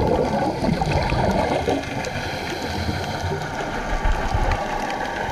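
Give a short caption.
A scuba diver's exhaled bubbles from the regulator, heard underwater.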